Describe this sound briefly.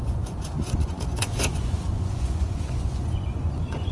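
Outdoor ambience.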